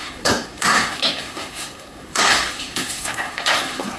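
A hammerstone strikes a small flint core held on a stone anvil in bipolar knapping. About six sharp stone-on-stone cracks are heard, with the two hardest blows coming just under a second in and a little past two seconds. The blows split the core, which shatters into flakes.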